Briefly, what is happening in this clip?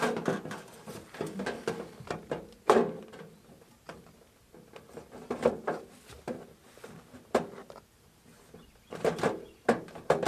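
Rain-barrel diverter being pushed onto a cut downspout and pressed into place: irregular knocks, clicks and scraping as the pieces slide and seat.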